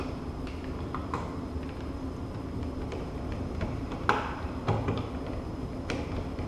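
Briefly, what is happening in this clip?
Scattered light clicks and scrapes of a hand screwdriver and screws against a plastic four-gang switch wall plate as its mounting screws are started and turned in, over a steady low hum.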